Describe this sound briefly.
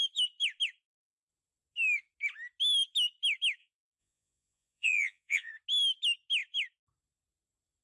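Oriental magpie-robin singing.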